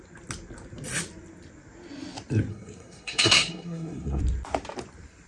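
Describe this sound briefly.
A fork clinking and scraping against a serving tray as saucy noodles are picked up, in a string of irregular short clinks.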